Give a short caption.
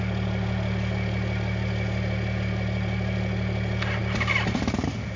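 V-twin cruiser motorcycle engine idling steadily.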